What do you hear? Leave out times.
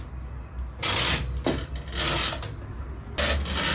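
Metal ironing board being unfolded and set up.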